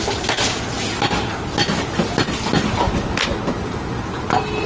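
A large butcher's knife chopping a goat leg on a wooden log chopping block: seven sharp strikes at an uneven pace, about one every half second to second.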